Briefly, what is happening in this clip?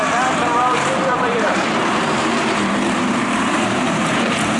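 Several street cars' engines running as they lap an oval track together, with voices from the crowd or a public-address announcer mixed in underneath.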